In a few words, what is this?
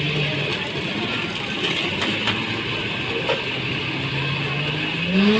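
motor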